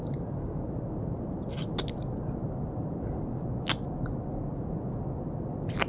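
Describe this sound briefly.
Close-miked ASMR kissing sounds.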